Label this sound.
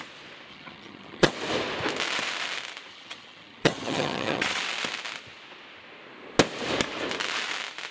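fireworks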